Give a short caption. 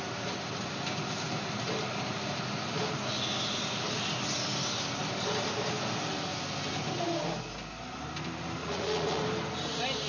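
W130 wheel loader's diesel engine running under load as the bucket pushes through brush.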